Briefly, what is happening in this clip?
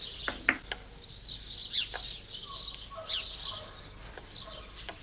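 Charred shou sugi ban pine board scrubbed by hand with an abrasive pad.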